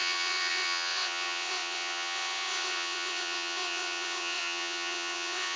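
Handheld rotary tool running at steady high speed with a fine abrasive polishing point, polishing the feed ramps inside a steel AR-15 barrel extension. Its high-pitched whine holds steady, shifting slightly in pitch about a second in.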